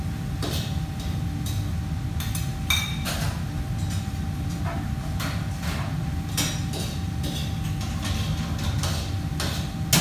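Commercial kitchen ambience: a steady low hum with a thin steady whine, and scattered clinks and knocks of metal utensils and dishes. A short run of louder clatters comes near the end.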